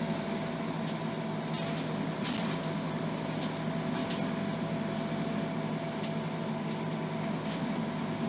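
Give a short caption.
Scania DC9 diesel engine of a Scania OmniCity articulated bus, heard from on board and running steadily at an unchanging pitch.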